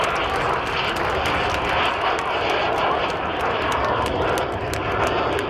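Jet roar of the Frecce Tricolori's Aermacchi MB-339 jet trainers passing low in formation: a loud, steady rushing noise, with scattered sharp clicks over it.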